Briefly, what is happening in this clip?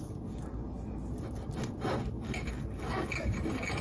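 Knife and fork cutting through tender braised beef short ribs on a plate.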